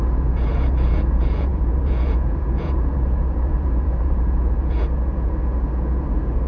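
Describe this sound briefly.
Car driving on city streets heard from inside the cabin: a steady low rumble of engine and tyres on the road.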